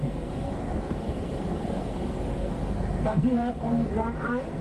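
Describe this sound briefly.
Steady low rumble of a moving bus, heard from inside its cabin.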